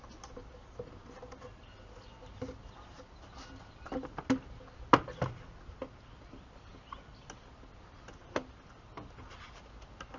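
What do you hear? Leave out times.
Handling noise from fitting a plastic cold air intake tube and its coupler by hand: scattered clicks, knocks and rubbing as the tube is worked onto the throttle body.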